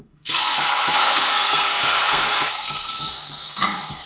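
A ladle of ripe-banana and wheat-flour malpua batter going into hot oil in a pan, sizzling loudly. The sizzle starts suddenly about half a second in and slowly dies down as the batter sets.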